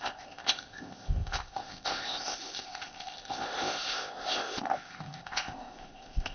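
Close-miked eating of a chicken thigh piece from a biryani: teeth biting and tearing the meat off the bone, with wet chewing and lip smacks. A few sharp clicks come through, the loudest about five seconds in.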